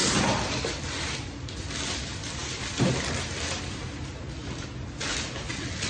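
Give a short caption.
Black bouquet wrapping crinkling and rustling as it is handled and gathered at the base of a large rose bouquet, with irregular louder crackles.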